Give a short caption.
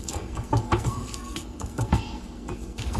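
A bare hand mashing and mixing oiled, boiled cabbage on a ceramic plate: soft wet squishing with irregular light clicks of fingers against the plate.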